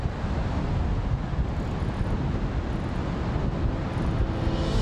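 Strong wind buffeting the microphone, with the steady wash of breaking surf beneath it.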